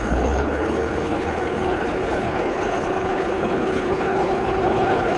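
Electric train running nearby: its rumble swells suddenly at the start and then holds steady, over steady ringing tones from a level crossing alarm.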